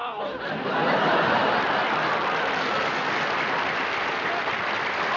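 Studio audience applauding. The clapping swells about a second in and then holds steady.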